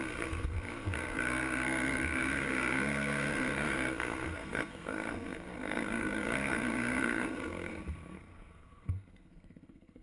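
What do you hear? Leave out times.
Dirt bike engine pulling hard up a steep, loose hill climb, heard from the rider's seat, revving up and down as the throttle is worked.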